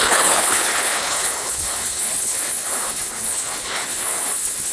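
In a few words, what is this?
gas torch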